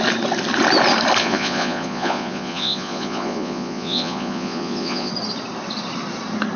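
Pond water splashing and sloshing as a person wades through it, loudest in the first couple of seconds.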